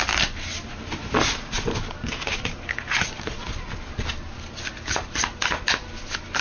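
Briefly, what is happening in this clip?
A deck of tarot cards being shuffled by hand: faint, irregular swishes of sliding cards and small taps and flicks as the cards knock together.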